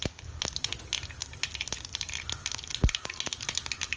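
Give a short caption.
Mustard and cumin seeds popping in hot coconut oil, with sharp separate cracks that grow into a busy crackle.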